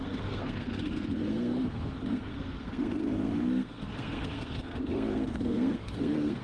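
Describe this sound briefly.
Off-road motorcycle engine revving up and down again and again as the rider works the throttle through a trail.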